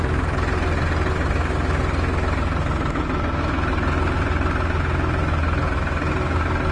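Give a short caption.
Ford 3600 tractor's three-cylinder diesel engine running steadily through its tall vertical exhaust stack as the tractor drives.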